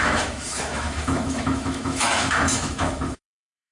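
Glass shower-enclosure panel slid along its metal track: a short rolling swish about a third of half a second in and two more about two seconds later. The sound then cuts off abruptly.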